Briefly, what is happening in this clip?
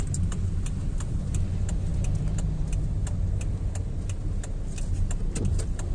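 Inside a car's cabin: the steady low rumble of the car driving slowly, with raindrops ticking irregularly on the roof and windows.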